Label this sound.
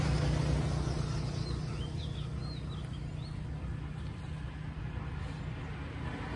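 engine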